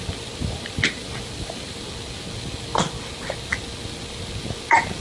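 An infant hiccuping: three short hics about two seconds apart, the last one the loudest.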